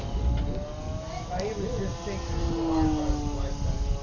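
Brio radio-controlled airplane's electric motor and propeller droning overhead, the pitch sliding slowly down as it flies its pattern, with indistinct voices and a low rumble underneath.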